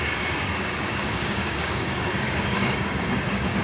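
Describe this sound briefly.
Loaded coal hopper cars of a freight train rolling past on a curve while climbing a grade: a steady rumble of steel wheels on rail, with wheel squeal rising and fading now and then.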